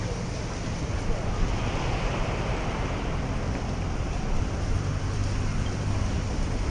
Kalkan, Turkey - 915g walking around main streets
Binaural recording of walk through main streets of Kalkan.
Binaural recording made with DPA 4560 on a Tascam DR 100 MK III.